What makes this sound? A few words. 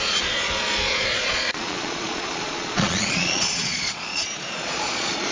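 miter saw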